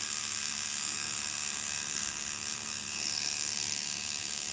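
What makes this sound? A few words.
tattoo machine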